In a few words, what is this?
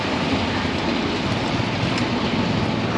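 fuel pump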